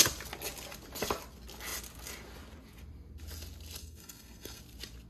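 Nylon fabric of a padded soft rifle case rustling and hook-and-loop straps being handled as a carbine is pressed into place and strapped down. A short louder rasp comes right at the start, then quieter scattered rustles.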